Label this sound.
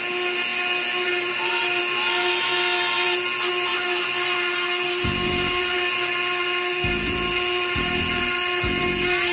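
CNC router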